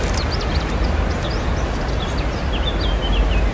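Outdoor street ambience: a steady low rumble with faint, short bird chirps scattered through, growing more frequent in the second half.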